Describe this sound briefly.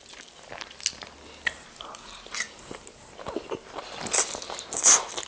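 Close-miked eating of prawn spaghetti: wet chewing and mouth clicks.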